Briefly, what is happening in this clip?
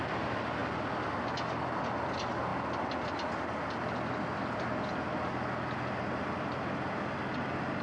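Peterbilt semi truck's diesel engine running at a low, steady pace as the tractor-trailer rolls slowly, with a constant low hum.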